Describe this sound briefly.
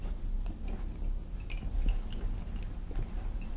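Wooden Honiton lace bobbins clicking and knocking lightly against one another as pairs are crossed and twisted: irregular small clicks, a few with a brief bright ring.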